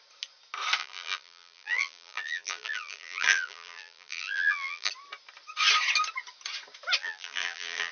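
Kitchen knife cutting through boiled potato on a plate: short irregular strokes with the blade scraping, squeaking and tapping against the plate.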